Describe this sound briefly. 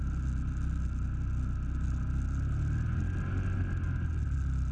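Quad bike engine running steadily under load, heard close up from the machine's own front rack as it drives through floodwater.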